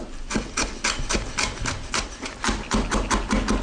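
Chef's knife chopping peeled garlic cloves on a wooden cutting board: a few scattered knocks at first, then quicker, even chopping at about five strokes a second in the last second and a half.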